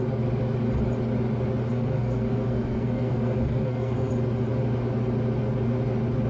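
Steady low hum of a running motor, constant in pitch and level, with a few fixed tones.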